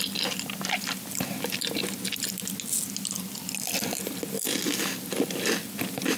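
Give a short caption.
Close-miked chewing and biting of a flaky-crusted Jamaican beef patty: a steady stream of small crisp crackles.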